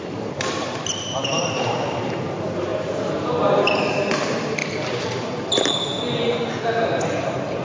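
Badminton shoes squeaking on the court in several short, sharp squeals, the loudest about five seconds in, over a murmur of voices in the hall.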